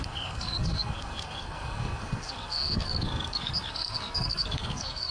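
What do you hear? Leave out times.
Small birds chirping, many short high calls in quick succession over a steady outdoor noise.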